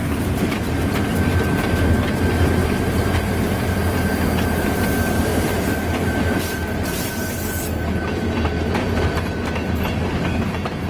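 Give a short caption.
A slow diesel freight train passing close by.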